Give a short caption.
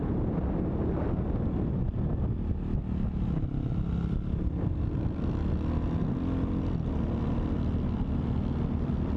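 Dirt bike engine running at riding speed, its pitch rising and falling as the throttle changes.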